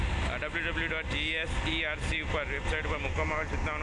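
A person speaking over the steady low rumble of a moving road vehicle.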